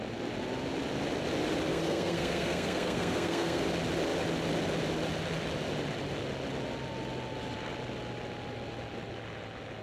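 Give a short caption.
Electric motor and propeller of an Apprentice S 15e model airplane, heard from a camera on its wing under a loud rush of air.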